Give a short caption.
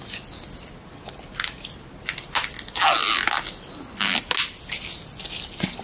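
Plastic wrapping on a small product box being cut with a cutter and torn off.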